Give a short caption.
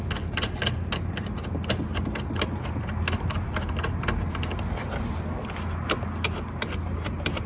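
Small metallic clicks and rattles of the side mirror's mounting nuts being spun off their threaded studs by hand.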